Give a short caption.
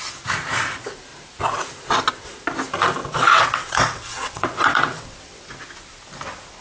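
Close-up hand-work on small objects.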